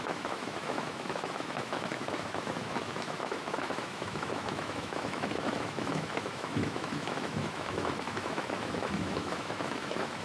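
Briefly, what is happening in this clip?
Steady rain falling, a constant hiss scattered with many small drop ticks.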